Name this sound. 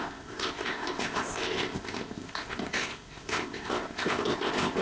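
plastic bin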